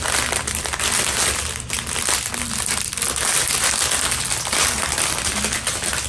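Small plastic baggies of diamond-painting drills crinkling and rustling as they are handled, a steady run of crackles with sharper crinkles scattered through.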